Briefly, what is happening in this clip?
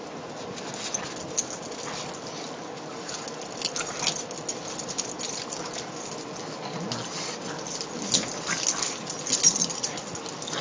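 Pekingese dogs and a pug play-fighting.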